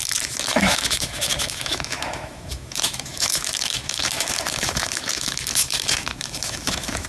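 Crinkly foil wrapper of an opened Pokémon booster pack being handled as the cards are slid out, in two spells of crackling with a quieter moment about one and a half to two and a half seconds in.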